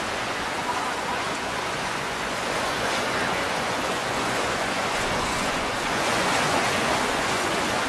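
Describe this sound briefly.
Steady, even rushing of wind and moving water, with no distinct events.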